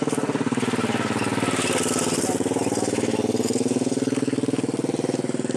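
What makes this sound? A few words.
motor vehicle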